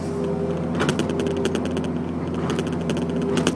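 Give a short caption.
Daewoo Solar 130 excavator's diesel engine and hydraulics running steadily as the boom and bucket work, heard from inside the cab.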